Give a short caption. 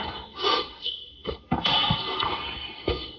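A few rasping strokes of a farrier's rasp across a horse's hoof wall, rolling the toe after a trim.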